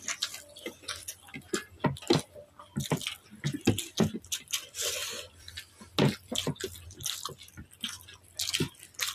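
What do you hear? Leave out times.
Two people eating rice by hand from plates: faint chewing and mouth noises, with many small irregular clicks and taps as fingers scrape the plates.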